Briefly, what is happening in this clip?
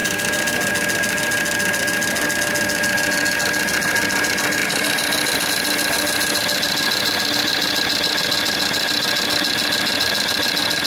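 Datamax I-Class Mark II thermal label printer running a continuous print job, its motor feeding barcode labels past the printhead with a steady high whine.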